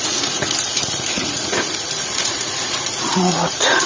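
Apple fritter batter frying in hot oil in a cast-iron skillet: a steady sizzle.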